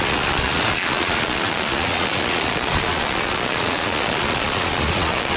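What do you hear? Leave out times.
A shallow, rocky mountain stream rushing over stones: a steady hiss of running water, with a few low thumps.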